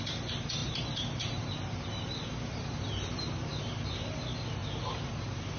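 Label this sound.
animal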